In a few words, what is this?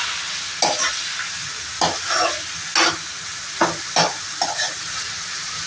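cooking pan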